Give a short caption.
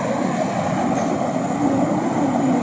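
A small engine running at a steady drone, unchanging throughout.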